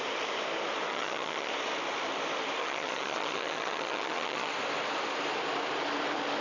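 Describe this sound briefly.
Two Westland Sea King helicopters flying a low pass: the steady thrum of their main rotors and the whine of their twin turboshaft engines, loud throughout.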